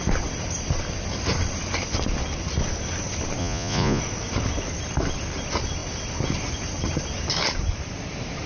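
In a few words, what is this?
insects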